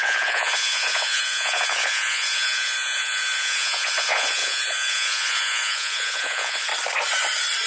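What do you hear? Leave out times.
iRobot Roomba J7+ robot vacuum running with a steady whir, rattling and clicking as it sweeps up scattered cereal and rice.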